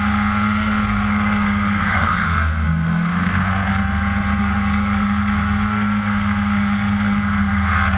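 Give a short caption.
Ski-Doo MX Z 500SS snowmobile's two-stroke twin engine running hard at a steady high speed, heard from a mount low on the sled's front.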